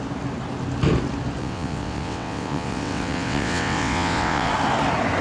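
Gusty wind and rain noise, with a hiss that swells over the second half. One sharp knock about half a second in is the loudest sound.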